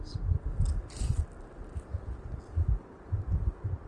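Butter-toasted bread roll crackling as it is broken apart and bitten, a few crisp crackles in the first second or so, then chewing with soft, repeated low thumps.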